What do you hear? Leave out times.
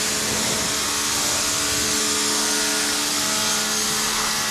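Ingco 1400W electric pressure washer running, its motor humming steadily under the hiss of water spraying from the lance.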